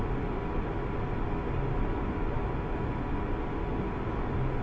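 Steady rumbling background noise with a faint hum and no speech.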